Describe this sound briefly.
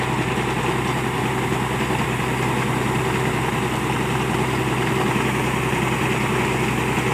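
Kubota combine harvester's diesel engine running steadily, with its machinery working while rice grain is unloaded through the auger.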